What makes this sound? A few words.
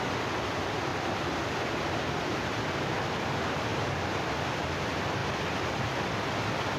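river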